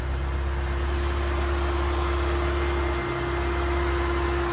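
Toyota Celica TA40's engine idling steadily, a constant low hum that stays even throughout.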